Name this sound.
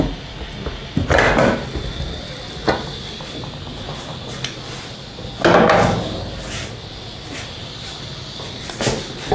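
pressure cooker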